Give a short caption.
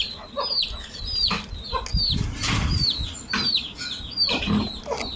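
Chukar partridge hen calling from her nest.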